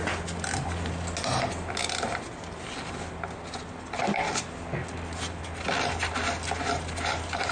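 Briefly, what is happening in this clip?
Scattered clicks and scrapes of a Torx driver and gloved hand working at a bolt on a rusty metal covering plate.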